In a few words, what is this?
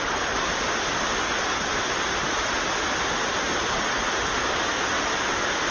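river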